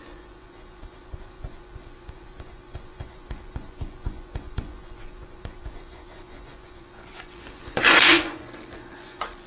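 Coloured pencil working in short, light strokes on drawing paper: a run of faint scratchy ticks over a faint steady hum. About eight seconds in comes one much louder knock, then a soft click near the end.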